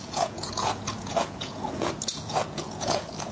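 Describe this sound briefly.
A person biting and chewing whole peeled garlic cloves: many quick, irregular crisp crunches mixed with wetter chewing sounds.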